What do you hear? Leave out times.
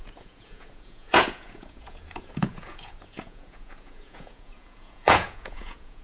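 An axe splitting firewood on a wooden chopping block.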